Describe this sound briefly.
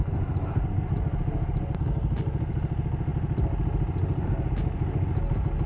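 Ducati Panigale 1299S's L-twin engine running while the bike is ridden along a road, heard from a camera mounted on the bike.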